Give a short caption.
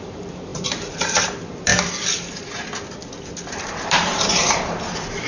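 Metal spoon stirring onions and gravy in a stainless steel frying pan, scraping around the pan in uneven strokes.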